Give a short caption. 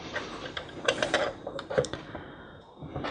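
Wire binding being threaded by hand through punched holes in card.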